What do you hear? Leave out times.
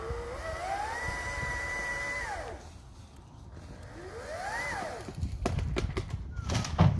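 Chainsaw revving up.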